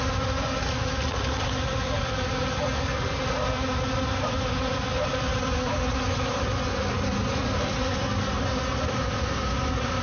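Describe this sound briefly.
Honeybees buzzing steadily as they forage in cactus flowers.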